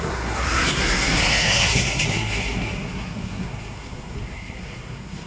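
Minibus passing close by, its engine and tyres loudest a second or two in, then fading steadily as it moves away.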